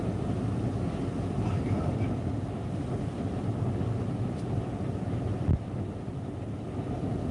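Low, steady rumble of wind and storm waves breaking on a rock breakwall, muffled from inside a parked car. One dull thump comes about five and a half seconds in.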